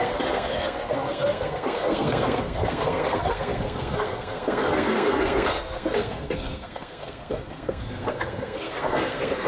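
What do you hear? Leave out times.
Wicker Monte toboggan's wooden runners sliding over asphalt at speed.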